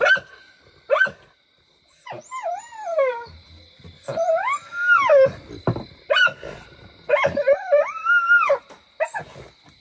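Pit bull-type dog barking at pigs behind a gate: short sharp barks mixed with three long, wavering whines that rise and fall in pitch.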